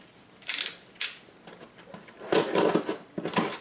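A cardboard shipping box being handled and slid across a table: a short scratchy scrape, a sharp click, then a louder run of scraping and knocking near the end.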